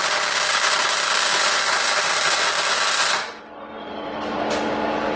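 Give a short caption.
MIG welding arc from a Bossweld MIG 156 with solid wire and Ar/CO2 shielding gas at the correct flow.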